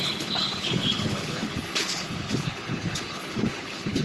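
Steady vehicle engine noise, with a sharp click about two seconds in.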